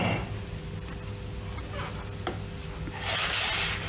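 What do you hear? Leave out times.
Black seal-fitting tool and metal seal cover being handled on a wooden bench while pressing in the shaft-seal seat.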